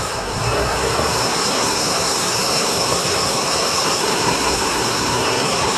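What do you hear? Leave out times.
International 392 V8 running steadily with its open four-barrel carburetor, at its first start after decades of sitting.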